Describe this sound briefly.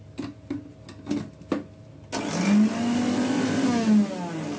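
Electric mixer grinder running its steel jar of frozen mango chunks: a few light clicks.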